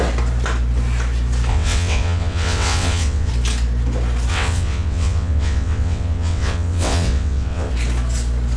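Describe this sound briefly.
Hockey trading cards being flicked and slid one by one through the hands, a run of light clicks and papery swishes.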